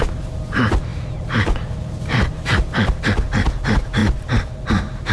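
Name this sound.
pillow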